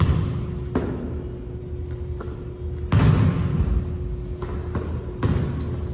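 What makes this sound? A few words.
basketball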